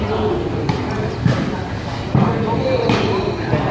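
Volleyball struck by players' hands during a rally: three sharp slaps roughly a second apart, the middle one loudest, over the voices of onlookers.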